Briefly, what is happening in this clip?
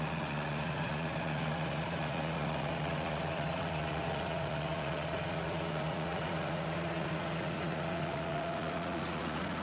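Kubota tractor's diesel engine running under load as it pulls a rotary tiller through a flooded rice paddy.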